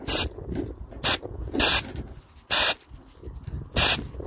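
Aerosol can of Fluid Film rust preventative, sprayed without its straw in five short hissing bursts about a second apart.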